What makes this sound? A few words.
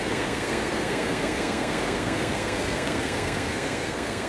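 rain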